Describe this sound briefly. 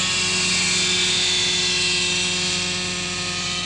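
Radio-controlled model helicopter's two-stroke glow engine and rotors running steadily in flight, a high buzzing whine whose pitch rises and falls a little in places.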